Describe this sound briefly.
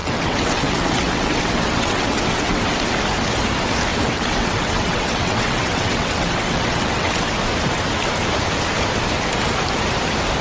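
Gentle rain falling steadily, an even hiss dotted with scattered ticks of single drops landing close by.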